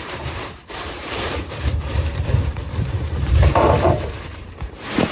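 Lumps of coal and plastic bags being handled: rustling and scraping, with a sharp clatter about two-thirds of the way in and another shorter one near the end.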